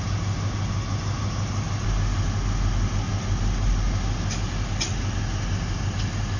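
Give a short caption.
Steady low hum of locomotives standing at the platforms of a large station, with background noise.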